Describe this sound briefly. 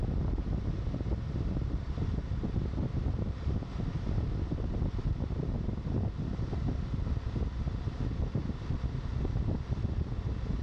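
Motorcycle cruising at highway speed: a steady engine drone under a loud rush of wind over the microphone.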